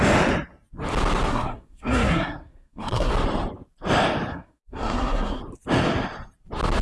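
A man panting hard and out of breath, quick heavy breaths about once a second, picked up close by a wireless microphone inside his face mask.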